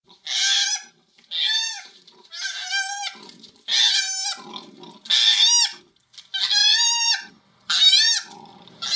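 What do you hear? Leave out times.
Koala crying in distress after being kicked out of its tree.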